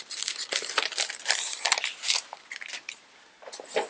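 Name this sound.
paper packaging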